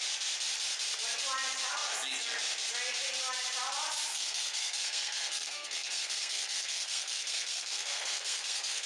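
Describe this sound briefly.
P-SB7 spirit box sweeping through radio frequencies.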